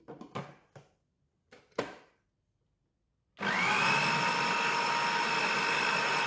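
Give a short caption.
A few short knocks.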